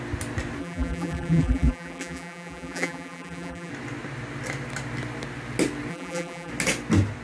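Stainless metal latches on a motorcycle top case clicking and clacking as they are worked and flipped open by hand, with a few dull knocks of the case being handled. The sharpest clicks come about six and seven seconds in, over a steady fan hum.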